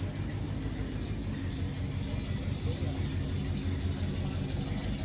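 Studebaker sedan's engine running steadily at low revs as the car rolls slowly away, a low hum that grows slightly louder near the end.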